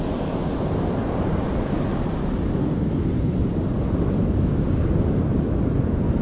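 Steady beach ambience of ocean surf, with wind rumbling on the microphone.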